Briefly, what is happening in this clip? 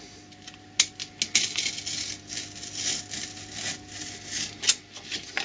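Snap-off utility knife blade cutting through a hard felt pad.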